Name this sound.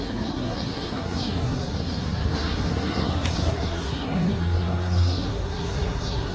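bird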